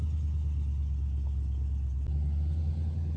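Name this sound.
car engine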